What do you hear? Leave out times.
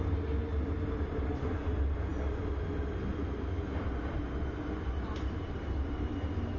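MTR M-Train subway car running between stations, heard from inside the passenger car: a steady, loud, deep rumble of wheels and running gear, with humming tones that drift slowly in pitch.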